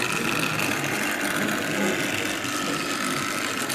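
An 009 narrow-gauge model locomotive running: its small motor and gears whirring with a steady high whine, over a rapid fine ticking of wheels on the track.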